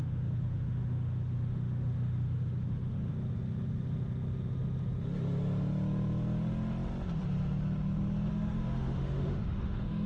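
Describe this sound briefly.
Honda VFR800F's V4 engine heard from onboard while riding, with wind noise.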